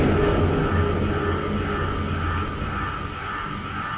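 A low rumble fading away over the first two to three seconds, leaving faint room tone.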